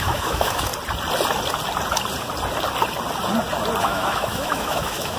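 Footsteps wading through an ankle-deep sandy stream: irregular soft sloshing and splashing of water around the feet.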